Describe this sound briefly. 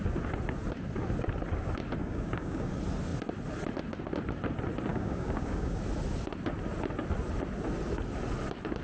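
Fireworks display going off in a dense, unbroken barrage of bangs and crackling, heavy in deep booms.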